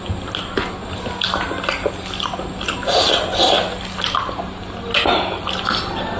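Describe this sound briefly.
Close-up eating sounds: soft wet squishing and small clicks as fingers mix rice with dal on a plate, along with chewing.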